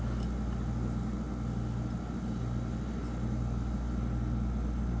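Steady low hum of room background noise, unchanging throughout, with no other sound.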